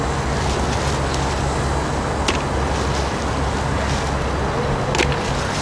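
Sharp taps of crawfish landing in a plastic bucket: three clicks about two and a half seconds apart, the last one doubled, over a faint steady outdoor hiss.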